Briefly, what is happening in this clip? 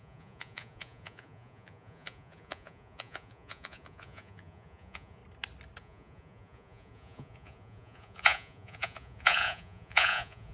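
Plastic clicks and taps from handling a small RC drift car and its pistol-grip transmitter.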